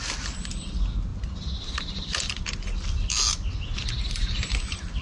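Someone moving through dense riverside undergrowth: scattered crackles and rustles of leaves and twigs, a sharp snap about two and a half seconds in and a short swish about a second later, over a low rumble of handling and wind.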